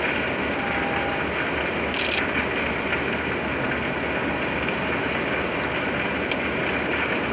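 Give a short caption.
A steady mechanical hum under a constant rush of noise, broken a few times by brief louder gusts of noise.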